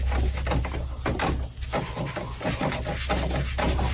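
Screwdriver turning a terminal screw on a breaker panel's neutral bar: scattered light clicks and ticks of metal on metal, one louder click about a second in, over a faint steady low hum.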